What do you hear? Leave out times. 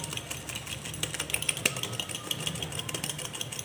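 Light, quick clicking and rattling of two small steel bowls cupped together and shaken by hand, the sticky poha-and-jaggery mixture knocking about inside as it is rounded into a laddu.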